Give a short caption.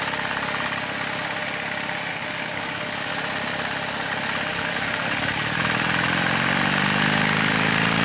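Vacuum cleaner running with a loud steady hiss of air sucked through a LEGO vacuum engine at full throttle.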